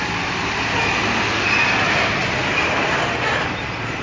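UD Quester container truck's diesel engine running with a steady low note as it pulls slowly past, amid road traffic noise.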